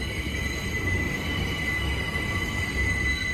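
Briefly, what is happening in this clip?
Subway train's steel wheels squealing as it rounds the tight turnaround loop, a steady high squeal of several tones over the continuous low rumble of the car, heard from inside the train.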